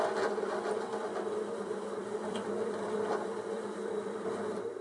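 Drilling machine running with a steady motor hum as a 5 mm twist drill cuts a hole about 4 mm deep into a steel block. The machine is switched off and fades out a little after four and a half seconds in.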